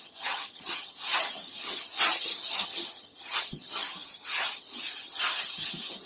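Stiff-bristled push broom scrubbing a wet, soapy, rough concrete floor: rhythmic swishing, scraping strokes about two a second.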